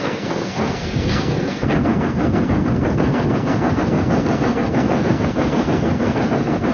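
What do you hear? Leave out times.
Southern Railway S15-class steam locomotive No. 847: a steady hiss of steam at rest.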